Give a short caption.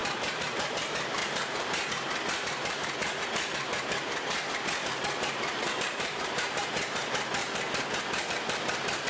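1925 John Deere Spoker D tractor's two-cylinder engine running steadily at idle, a rapid, even popping beat.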